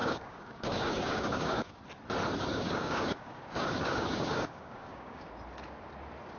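Propane roofing torch roaring in blasts about a second long as the roofer opens and closes the flame, heating the underside of a rubber-modified bitumen torch-down roll to melt it onto the roof. Four blasts, then a quieter steady rush from about halfway through.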